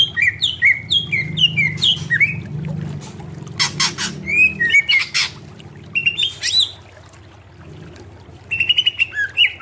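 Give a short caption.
Greater green leafbird (cucak ijo) singing.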